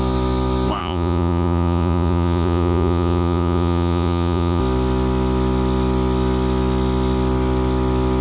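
Smitty Built portable air compressor running steadily under load with its muffler fitted, pumping air through the hose into a car tire: a loud, even hum with several steady tones.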